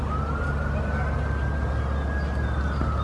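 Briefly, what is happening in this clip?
Emergency vehicle siren in a slow wail.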